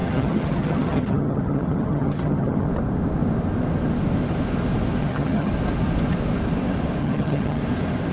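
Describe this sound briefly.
Steady road noise of a moving car heard from inside: tyre rumble and engine hum with no breaks.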